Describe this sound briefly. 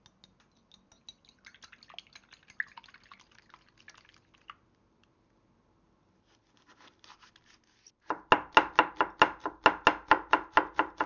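A small wire whisk clicking quickly against a ceramic bowl as raw eggs are beaten.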